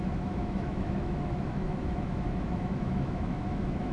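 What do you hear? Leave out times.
Steady flight-deck noise of a Boeing 787 taxiing, an even rumble of the idling engines and the air-conditioning.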